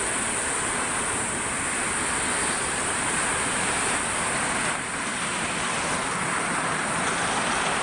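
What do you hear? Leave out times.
Airbus A380's four Rolls-Royce Trent 900 turbofans at takeoff thrust: a loud, steady jet roar as the aircraft rolls down the runway and lifts off.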